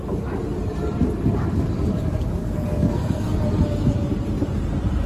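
Passenger train running on the rails, its low rumble growing louder, with a faint whine falling slightly in pitch.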